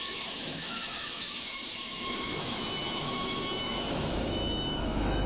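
Robotic welding machine and its positioner running: a steady hiss with a few faint steady tones, which thins about two seconds in, then a low rumble that builds from about four seconds.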